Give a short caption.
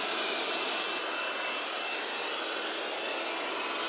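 Cuckoo robot vacuum cleaner running: the steady hiss of its suction fan, with a faint high whine over it.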